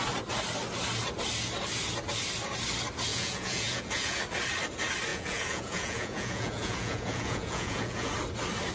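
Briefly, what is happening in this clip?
Car-wash cloth brushes scrubbing the car's body, heard from inside the cabin.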